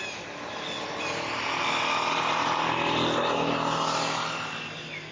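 A motor vehicle passing by out of sight: its engine swells to its loudest about three seconds in, then fades away. A few short bird chirps come near the start.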